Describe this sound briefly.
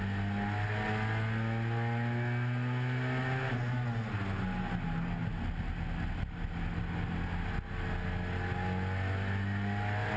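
A 1300 cc stock car's engine racing, heard from inside the cockpit. Its pitch climbs slowly.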